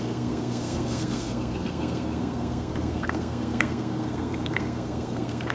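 Small dog faintly chewing and nibbling at green plastic Easter eggs in his bed, with a few soft clicks, over a steady low hum.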